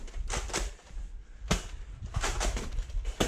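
A string of sharp clicks and knocks, with a quick cluster about two and a half seconds in, over a steady low rumble.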